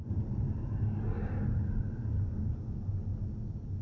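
Steady low rumble of a car's road and engine noise heard inside the cabin as the car slows, easing a little toward the end. A faint wavering higher tone rises and falls about one and a half seconds in.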